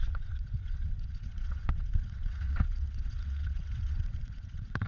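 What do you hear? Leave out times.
Wind rushing over an action camera's microphone during a fast powder-ski descent: a loud low rumble with frequent sharp clicks and knocks from the skis, poles and camera mount.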